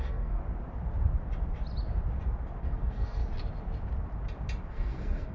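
Steady low background rumble with a few faint high bird chirps and some light clicks from motorcycle wiring and connectors being handled.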